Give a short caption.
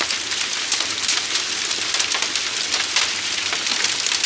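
Fire crackling: a steady hiss with many irregular sharp pops and snaps.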